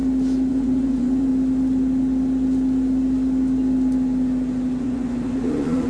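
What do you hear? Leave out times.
Inside a ZiU-682G trolleybus: its electrical equipment gives a steady hum throughout.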